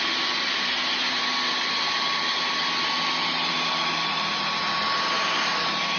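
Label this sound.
vacuum cleaner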